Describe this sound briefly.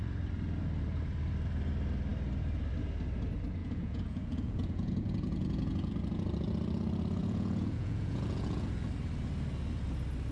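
Harley-Davidson Road King's Milwaukee-Eight 107 (1745 cc) V-twin running under way, heard from the rider's seat. Its note rises and falls with the throttle.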